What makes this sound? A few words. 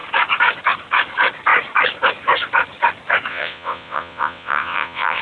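dog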